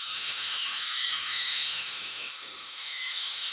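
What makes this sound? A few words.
metal grinding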